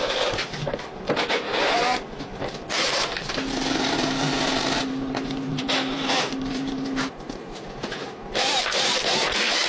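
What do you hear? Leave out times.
Teardown of a rusty, mud-caked mini dirt bike: scattered knocks, scrapes and rattles of parts being pried loose and pulled off by hand, with a few louder bursts of a power tool.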